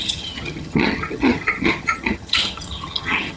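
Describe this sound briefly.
A person biting into and chewing a breaded, crispy-coated fried chicken wing (a KFC hot wing), giving a run of short, irregular crunching clicks.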